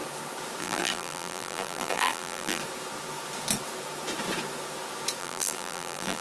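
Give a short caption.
Lego plastic pieces clicking as they are pressed together and handled: scattered sharp clicks.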